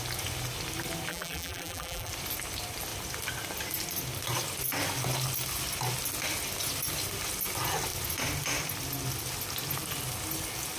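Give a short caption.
Chopped onions and green chillies sizzling in hot oil in a kadai, a steady frying hiss, with a spatula stirring and scraping against the pan several times.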